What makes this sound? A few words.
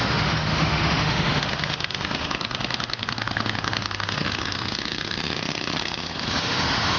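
motorcycles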